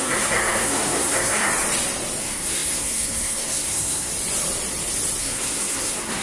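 Duster wiping a chalkboard: a scrubbing, rubbing hiss, strongest in the first couple of seconds, over a steady background hiss.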